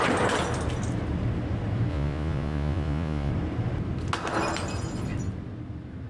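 Glass light bulbs shattering twice, once near the start and again about four seconds in, each break trailed by a second of crackling fragments, over a steady low hum.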